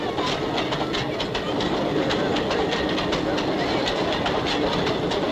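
Freight train of boxcars rolling past, its wheels clattering over the rail joints in a run of sharp, rapid clicks over a steady rumble.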